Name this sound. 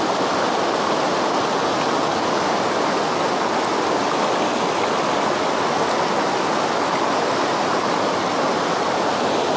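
stream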